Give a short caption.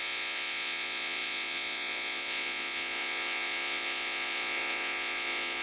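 AC TIG welding arc on aluminium.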